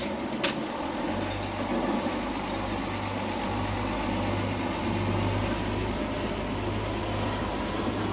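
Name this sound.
truck engine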